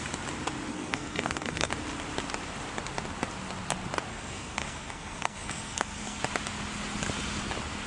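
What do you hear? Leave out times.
Drizzle falling on leaves and vegetation: a steady hiss with many small drip ticks scattered through it.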